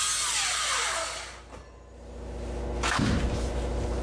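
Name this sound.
reciprocating saw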